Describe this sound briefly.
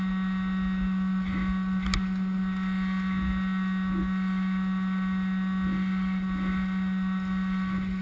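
A steady electrical buzz: a low hum with a ladder of higher tones above it, cutting out briefly a few times, with faint knocks beneath.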